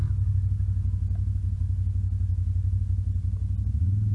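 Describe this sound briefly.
ATV engine running under way, its pitch rising and falling with the throttle.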